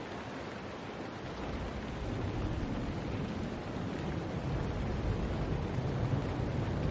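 Wind and water noise on the bow of a sailing ship under way, with wind buffeting the microphone; a low rumble swells about one and a half seconds in and stays loud.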